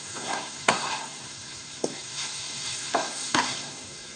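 Spatula stirring shredded chicken frying in a non-stick wok over a faint sizzle, with about four sharp scrapes and taps of the spatula against the pan.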